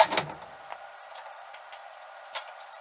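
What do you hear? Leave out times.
Irregular metallic clinks and clanks from steel frame parts and tools being handled and fitted together.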